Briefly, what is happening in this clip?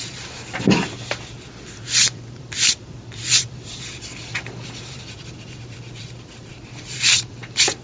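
Graphite pencil scratching on paper in short sketching strokes.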